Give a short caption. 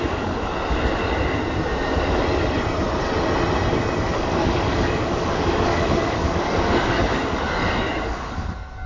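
Japanese level-crossing warning bell ringing steadily while a JR East E233-series electric commuter train rumbles and clatters over the crossing and drowns it out.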